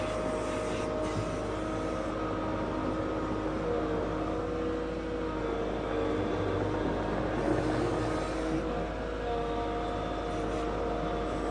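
KATO CL35 compact track loader's diesel engine running steadily while the machine drives back and forth over loose rock. Its pitch shifts a little a few times.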